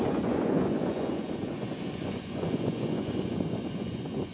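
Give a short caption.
Heavy X8 coaxial octocopter's electric motors and propellers running steadily as it holds position in loiter mode.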